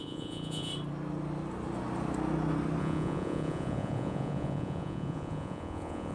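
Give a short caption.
A motor vehicle passing by.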